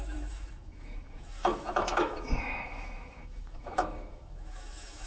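Handling clicks and knocks from working on a band sawmill's blade and frame during a blade change: a quick cluster of sharp clicks a little over a second in, one more click about two seconds later, over a low steady hum.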